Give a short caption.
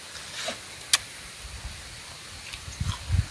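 A person eating by hand close to the microphone: wet mouth clicks and chewing.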